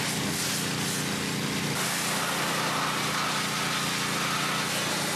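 Yokohama YKHW4500 hot-water pressure washer running at a steady pace, its small petrol engine driving the pump, with the hiss of the high-pressure spray hitting a vehicle's engine bay.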